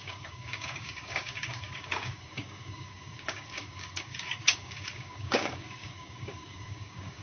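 Coconut-milk curry broth simmering in a wok, with irregular small pops and clicks from bursting bubbles and a couple of louder pops past the middle.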